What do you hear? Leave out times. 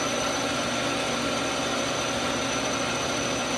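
Metal lathe running at steady speed, its chuck spinning a shotgun barrel, with a constant whine over an even mechanical drone.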